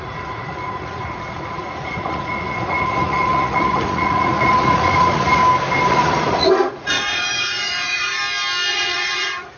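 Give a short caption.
A train passing close by, its wheels clattering over the rail joints.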